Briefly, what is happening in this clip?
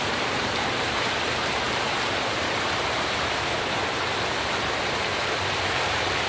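Shallow creek rushing steadily over rocks in a small riffle.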